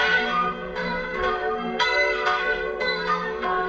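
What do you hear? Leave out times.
Full peal of the church's three bells, tuned F-sharp, B and D-sharp and cast in 1582, 1604 and 1947, ringing together.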